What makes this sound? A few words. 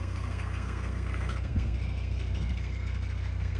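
motor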